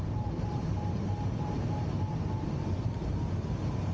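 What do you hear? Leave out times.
Steady airflow noise and a low engine drone inside a glider cockpit under tow.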